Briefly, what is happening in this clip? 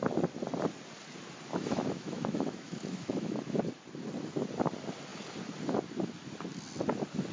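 Wind buffeting the microphone in uneven gusts, over the rush of water along the hull of a 1720 sportsboat sailing fast downwind.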